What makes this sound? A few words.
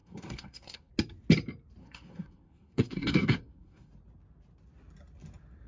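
hand tools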